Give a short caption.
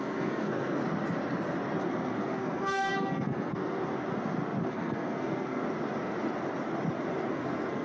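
Steady running noise of an R188 subway car in motion, heard from inside the car.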